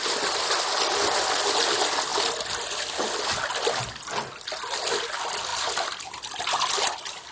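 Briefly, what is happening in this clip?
Water gushing up through an open through-hull hole in a yacht's hull and splashing over hands working in the flooded bilge. It runs continuously, swelling and easing as the hands move in the jet.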